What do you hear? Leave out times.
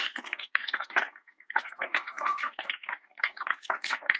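An egg omelette sizzling in a frying pan.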